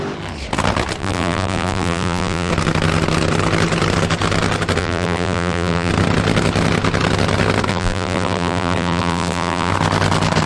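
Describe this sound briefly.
Nitro-burning drag racing engine running loud and steady at an unchanging pitch.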